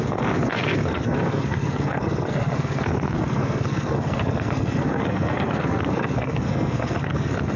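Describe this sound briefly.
Wind rushing over the microphone of a moving motorcycle, with the bike's engine humming steadily underneath.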